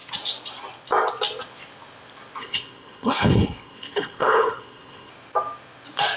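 Hand-held Ricardo garlic press being worked over a steel mixing bowl: a string of separate metal clacks and knocks as cloves are squeezed and the press is opened, with one heavier thump about halfway through.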